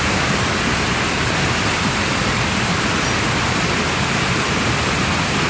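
Steady, even background hiss with no distinct sounds in it.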